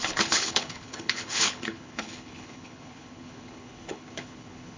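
Soft rustling and scraping of a purple CD sleeve as a software CD is slid out of it by hand, for the first two seconds or so. Then quiet, with a couple of faint clicks.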